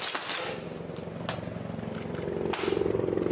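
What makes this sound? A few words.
engine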